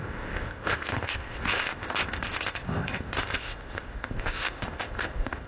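Scattered, irregular handclaps from a small audience after the poem ends, cut off abruptly about five and a half seconds in.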